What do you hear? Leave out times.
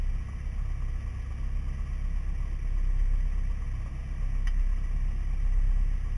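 A single-engine light airplane's piston engine and propeller running at low idle while taxiing, heard inside the cabin, with a steady low rumble and shaky buffeting from the headrest-mounted camera.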